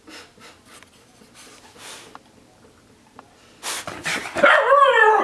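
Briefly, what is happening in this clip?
Freshly bathed miniature schnauzer breathing softly.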